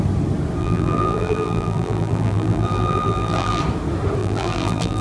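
JLG 2630ES scissor lift's motion alarm beeping as the lift is moved, long tones of about a second each with about a second between, over a steady low rumble. A few sharp clicks near the end.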